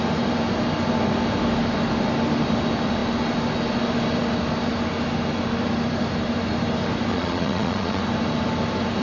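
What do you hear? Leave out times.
A steady mechanical hum with a constant low drone and a few fixed higher tones over an even noise, unchanging throughout.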